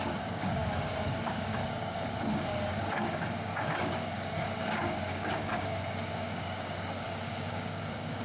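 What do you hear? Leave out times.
Heavy diesel engines of a Hitachi tracked excavator and a dump truck running steadily, with a constant hum and about a dozen short sharp knocks scattered through.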